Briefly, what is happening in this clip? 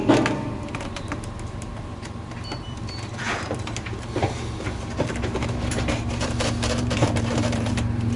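No-frost refrigerator just powered up for a fan test, giving a steady low hum.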